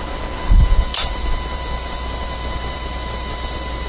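A sharp click, a soft low thump, and a second click about a second in, then a faint steady hum.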